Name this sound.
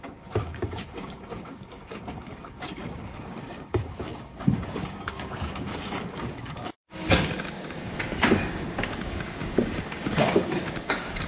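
calf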